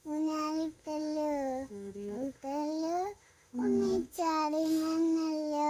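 A young girl singing unaccompanied, in short phrases of long held notes with brief pauses between them.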